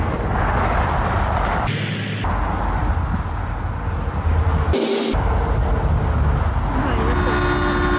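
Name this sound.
traffic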